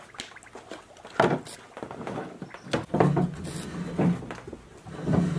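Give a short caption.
Irregular metallic clinks, knocks and scraping as steel parts of an old lathe are handled and taken apart, including its three-jaw chuck and jaws; some strikes ring briefly.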